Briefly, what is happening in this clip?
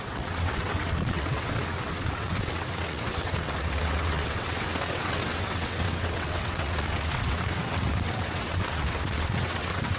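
Steady rain falling on hard surfaces: an even hiss with scattered sharp drip ticks, over a low rumble.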